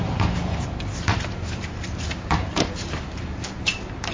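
Basketball bouncing on a concrete slab: a handful of sharp, irregularly spaced thuds.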